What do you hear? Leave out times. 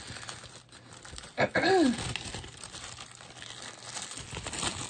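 Crinkling of a plastic zip-top bag being handled and opened.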